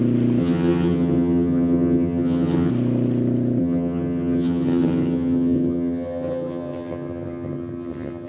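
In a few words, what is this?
boat engine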